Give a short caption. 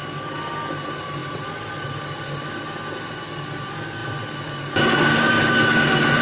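Motors of an Arduino-driven toy CT scanner running: the stepper motor that slides the table and the small motor that turns the ring.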